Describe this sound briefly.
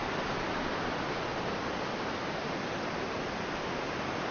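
Atlantic surf breaking on a sandy beach.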